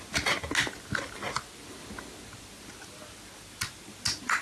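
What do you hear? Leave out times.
Junction box cover being fitted and screwed on with a screwdriver: scattered small clicks and knocks of the cover and cable being handled.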